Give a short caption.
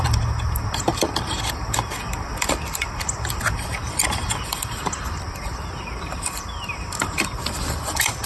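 Scattered plastic clicks and snaps as a fuel pump module is handled and the new pump and its filter sock are clipped into the plastic housing.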